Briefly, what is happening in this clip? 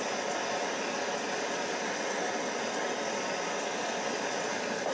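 Handheld gas torch burning with a loud, steady hiss as it heats a steel pistol frame to tin it with silver solder.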